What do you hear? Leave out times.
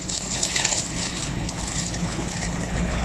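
Off-road pickup truck's engine running at low speed.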